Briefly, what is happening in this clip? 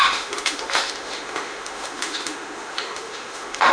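Kitchen clatter: scattered clinks and knocks of dishes and utensils.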